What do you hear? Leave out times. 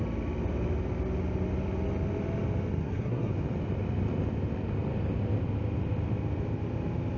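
Triumph Tiger Explorer XRx's three-cylinder engine running at road speed under heavy wind rush, its note rising and falling as the motorcycle speeds up and eases off.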